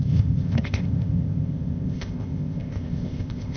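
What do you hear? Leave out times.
Steady low hum of a vehicle's idling engine heard inside the cab, with a few faint clicks and rustles from hands working the sun visor and a slip of paper.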